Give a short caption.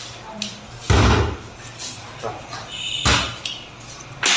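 Three loud bangs.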